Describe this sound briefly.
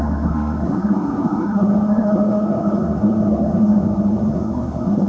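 Large Chiron planetary gong played with a soft mallet.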